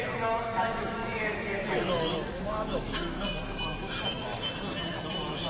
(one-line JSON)
{"title": "Misraħ ir-Repubblika, Żejtun, Malta - square ambience during procession", "date": "2017-04-07 18:35:00", "description": "Misraħ ir-Repubblika, Zejtun, old men sitting on benches in front of Zejtun Band Club talking, ambience of square during a procession\n(SD702, DPA4060)", "latitude": "35.85", "longitude": "14.53", "altitude": "62", "timezone": "Europe/Malta"}